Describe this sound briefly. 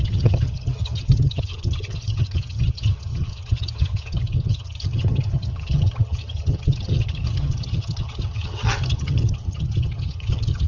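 Halved potatoes deep-frying in hot oil in an aluminium pot: a steady, dense crackling sizzle with bubbling, over a low uneven rumble.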